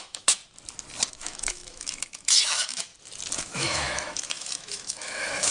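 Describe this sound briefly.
Scotch Magic Tape being pulled off its roll and torn.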